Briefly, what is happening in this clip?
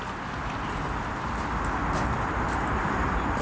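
Steady hum of road traffic, with a few light metal clicks as the folding legs of a SOTO regulator gas stove are unfolded.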